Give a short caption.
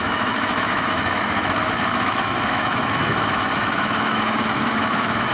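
Single-cylinder diesel engines of two-wheel walking tractors running steadily.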